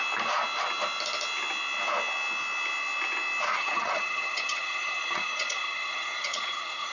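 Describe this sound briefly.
Irregular mouse clicks and key taps on an iMac G3, some in quick pairs, over the steady high whine of the running computer.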